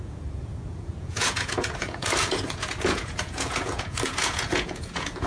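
A paper instruction sheet rustling and crinkling as it is handled, starting a little under one and a half seconds in and going on as a run of irregular crackles.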